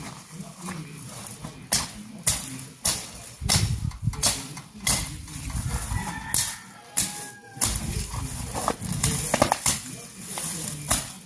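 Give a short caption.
Machete chopping through dry grass and weeds at ground level.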